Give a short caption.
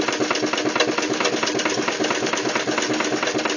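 3-inch scale Marshall traction engine running under steam.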